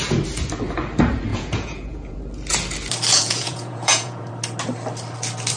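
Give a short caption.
A knife peeling and trimming a red onion on a wooden chopping board: irregular small clicks of the blade on the board and short papery crackles of the onion skin.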